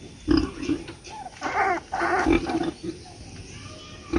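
Nursing sow giving short, low grunts while her piglets suckle, with a couple of higher-pitched, voice-like calls in the middle.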